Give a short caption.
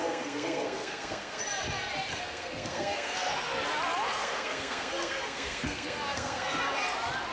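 Basketball bouncing on a hardwood gym floor, with spectators' voices throughout, echoing in a large hall.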